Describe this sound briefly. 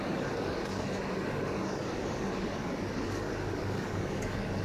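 Steady, unbroken background rumble with a low mechanical hum underneath, like traffic or machinery, with no distinct events.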